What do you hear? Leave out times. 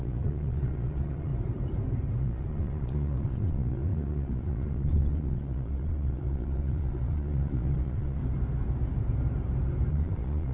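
Steady low rumble of a moving car's road and engine noise heard from inside the cabin, cruising on a highway.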